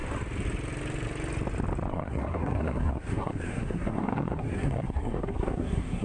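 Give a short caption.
ATV engine running as the quad bike is ridden across the sand.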